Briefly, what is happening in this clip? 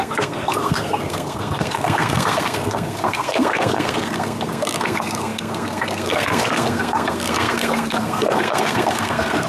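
Small lake waves lapping and slapping against the hull of a Future Beach Adventure 8.6 kayak, a constant irregular patter of little splashes and trickles.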